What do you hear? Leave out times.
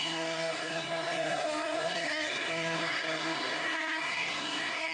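Bauer thickness planer running with a loud, steady motor whine as a 2x6 board feeds through its cutterhead.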